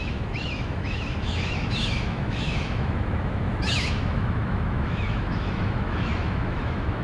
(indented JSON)
{
  "title": "cologne, stadtgarten, hochzeitskutsche auf weg - kcologne, stadtgarten, hochzeitskutsche auf weg",
  "date": "2008-05-02 15:15:00",
  "description": "stereofeldaufnahmen im september 07 nachmittags\nproject: klang raum garten/ sound in public spaces - in & outdoor nearfield recordings",
  "latitude": "50.95",
  "longitude": "6.94",
  "altitude": "-1",
  "timezone": "Europe/Berlin"
}